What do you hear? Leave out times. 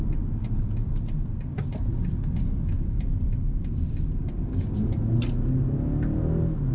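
Inside the cabin of a 2021 BMW 228i Gran Coupe on the move: the 2.0-litre turbocharged four-cylinder and tyre noise make a steady low drone.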